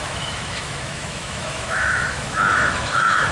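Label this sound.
crow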